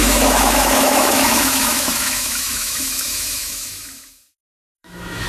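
A toilet flushing: a loud rush of water that dies away over about five seconds and cuts off into silence.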